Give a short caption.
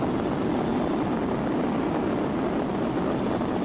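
Robinson R44 helicopter in flight, heard from inside the cabin: a steady rush of engine, rotor and wind noise.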